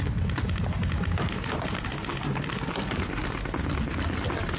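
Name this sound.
paintball marker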